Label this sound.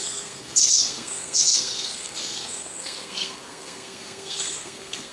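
songbird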